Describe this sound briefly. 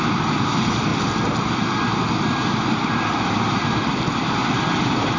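Claas Lexion 480 combine harvester running under load while harvesting and unloading grain into a chaser bin, with a Ford New Holland 8970 tractor running alongside: a steady machinery noise.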